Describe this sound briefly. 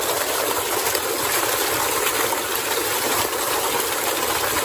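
Tubewell outlet pipe gushing a heavy stream of water, a loud steady rush.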